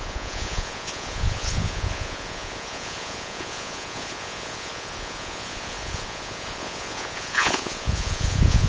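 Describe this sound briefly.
Hands scraping and rummaging through loose soil among grass and leaves, soft and intermittent over a steady outdoor background.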